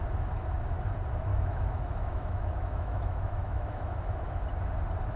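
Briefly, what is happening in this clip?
Steady cabin road noise of a Thor Vegas motorhome cruising at highway speed: a low, even rumble of engine, tyres and wind.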